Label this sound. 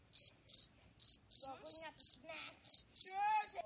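insect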